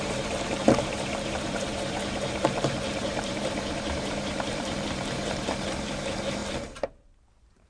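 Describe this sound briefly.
Meat grinder running steadily with a constant hum as it forces ice cream through its cutting plate.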